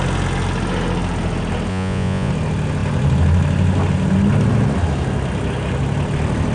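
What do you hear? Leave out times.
Kubota L2350 compact tractor's diesel engine running as the loader tractor drives about, its pitch rising and falling as the revs change.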